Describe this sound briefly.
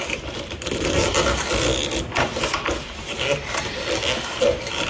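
Hand brace turning an auger bit into a wooden board: the bit scraping and shaving through the wood, swelling and fading over and over as the crank goes round.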